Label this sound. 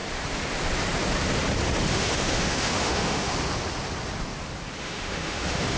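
sea waves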